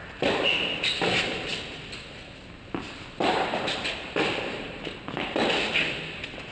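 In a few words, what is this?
tennis ball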